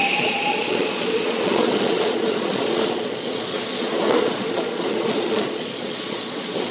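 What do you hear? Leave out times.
Electric commuter train moving along the platform.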